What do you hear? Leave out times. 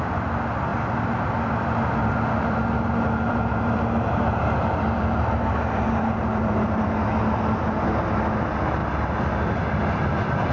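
Freight train passing close.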